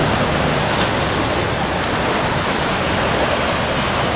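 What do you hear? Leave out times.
Ocean surf: small waves breaking and washing up a sandy beach in a steady wash that swells several times as sets come in.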